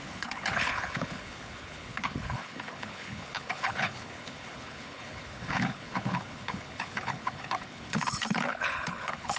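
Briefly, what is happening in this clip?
Scattered metallic clicks, taps and scrapes of a wire coat hanger being handled and worked with pliers over a plastic bucket.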